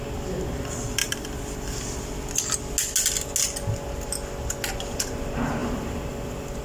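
Sharp light clicks and taps from a soldering iron and a short piece of pixel LED strip being handled on a work bench: a couple of single clicks, then a quick cluster of about ten in the middle, and a few more after.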